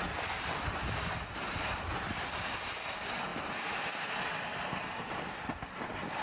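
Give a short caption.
Kicksled gliding over snow.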